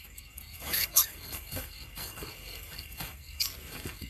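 An insect chirping steadily in the field, a short high note repeated about two to three times a second over a thin continuous high tone. A few brief rustles and knocks about a second in and again near the end.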